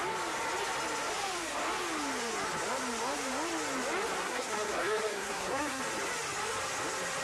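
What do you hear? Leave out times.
Several sport motorcycle engines revved over and over, their pitches climbing and falling in overlapping blips.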